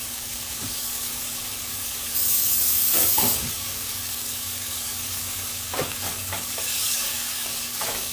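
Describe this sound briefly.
Cubed raw beef frying in hot oil with onions and berbere, sizzling steadily as a wooden spoon stirs it through, with scattered knocks of the spoon against the pot.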